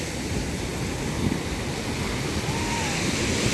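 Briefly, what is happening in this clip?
Small surf breaking and washing up a sandy beach, a steady rushing wash that swells now and then.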